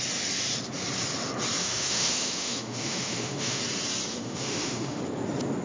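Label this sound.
scrub brush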